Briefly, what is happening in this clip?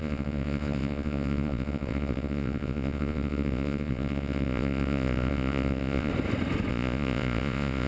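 KTM 690 SMC's single-cylinder four-stroke engine running steadily as the bike rides a dirt trail.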